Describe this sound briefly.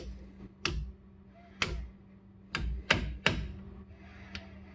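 Mallet striking a drill bit used as a punch, driving a pad-retaining pin out of a six-piston Brembo brake caliper: about a dozen sharp metallic taps at uneven spacing.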